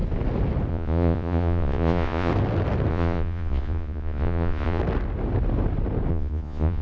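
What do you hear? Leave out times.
Wind buffeting a helmet-mounted action camera's microphone on a fast mountain-bike descent, a loud steady rumble, broken by frequent knocks and rattles of the bike and tyres over rough dirt.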